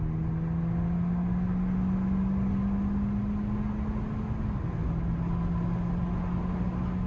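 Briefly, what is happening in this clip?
A 2015 Ford Fiesta ST's turbocharged 1.6-litre four-cylinder with its centre silencer deleted, heard from inside the cabin as the car accelerates.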